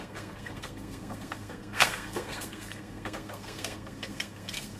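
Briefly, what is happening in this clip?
Scattered light clicks and taps over a faint steady low hum.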